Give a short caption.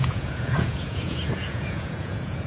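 Steady high-pitched insect chirring in the background.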